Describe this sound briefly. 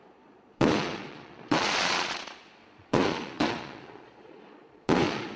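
Megabanger 'Just Bad' 500g, 16-shot firework cake firing.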